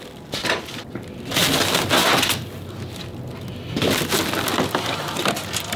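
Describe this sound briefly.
Foam packing sheets scraping and rubbing against the plywood sides of a shipping crate as they are pulled out, in about three noisy bursts with a few knocks against the wood in between.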